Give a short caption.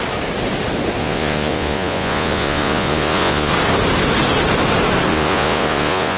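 Sea surf.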